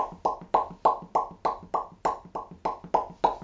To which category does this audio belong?
Sound effects > Human sounds and actions